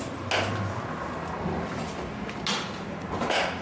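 A wooden door being unlatched and opened, with three sharp clunks: one about half a second in and two near the end.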